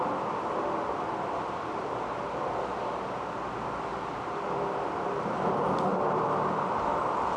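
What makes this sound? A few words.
background noise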